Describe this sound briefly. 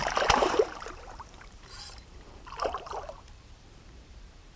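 A pike striking a topwater lure at the surface.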